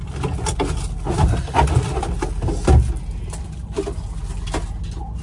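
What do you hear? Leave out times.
Small objects being handled and moved about: scattered clicks, rustles and knocks.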